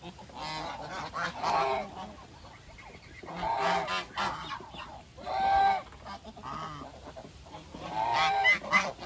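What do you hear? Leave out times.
A flock of domestic brown Chinese geese honking, many calls overlapping in repeated loud bursts, with short clicks and knocks in between.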